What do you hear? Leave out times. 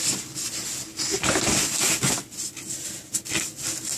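Irregular rustling and crinkling as plush leaf toys hanging from a play-yard toy bar are handled and shaken, with scattered soft clicks.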